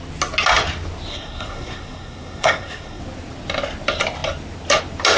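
Plastic shape-sorter toy and its plastic shape blocks being handled: a scatter of light clicks and taps, quiet overall.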